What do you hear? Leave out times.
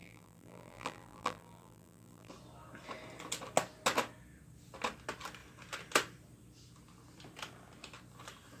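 Plastic magnetic building tiles clicking and clacking against one another as they are picked from a stack, stood upright and snapped together. The sharp clicks come irregularly, some in quick pairs.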